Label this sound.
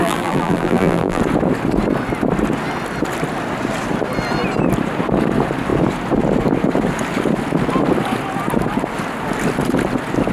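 water lapping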